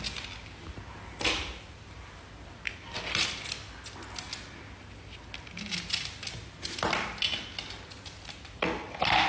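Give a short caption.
A lovebird knocking about on a tabletop among a metal toy and a wire cage: irregular taps, clicks and clattering knocks, with a few louder clusters of clatter.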